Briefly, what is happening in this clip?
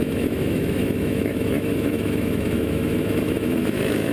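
Dirt-track racing motorcycle engine running hard lap after lap, heard from a camera mounted on the bike, with a heavy low rumble of engine and wind.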